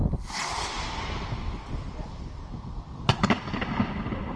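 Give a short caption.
Firework rocket launching with a loud rushing whoosh that fades away.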